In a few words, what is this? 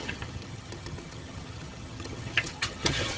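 handling noise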